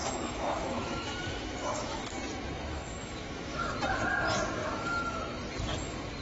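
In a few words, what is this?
rooster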